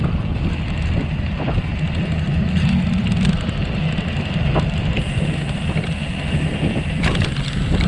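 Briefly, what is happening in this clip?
Wind rushing over the microphone and the rumble of a knobby fat bicycle tyre rolling on tarmac, a steady, dense noise while riding along the road.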